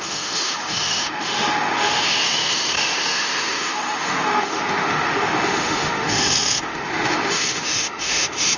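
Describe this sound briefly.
Turning tool cutting into a wooden disc spinning on a lathe, a steady scraping hiss as shavings peel off, broken by many short gaps where the tool comes off the wood.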